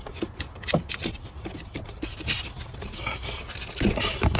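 Hands handling a truck's wiring harness and plastic connectors under the dash: scraping and rubbing with scattered small clicks. Sharper knocks come right at the start and again about four seconds in.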